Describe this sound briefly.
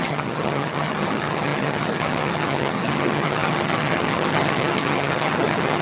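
Steady outdoor rushing noise.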